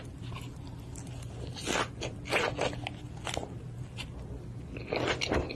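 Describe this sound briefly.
Close-miked eating: a burger with lettuce and tomato and crispy fried nuggets being bitten and chewed, crunchy crackling bites in irregular clusters with wetter chewing between them.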